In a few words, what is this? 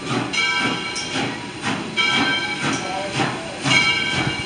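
locomotive bell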